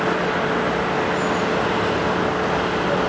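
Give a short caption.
Diesel multiple unit's engine running with a steady hum, slowly growing louder.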